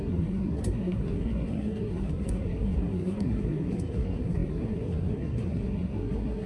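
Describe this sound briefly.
Cabin noise of an Airbus A321neo on the ground with its engines at idle.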